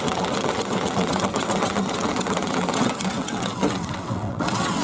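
A small motor running steadily with a fast mechanical rattle and a constant low hum.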